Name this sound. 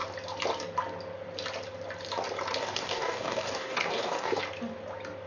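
water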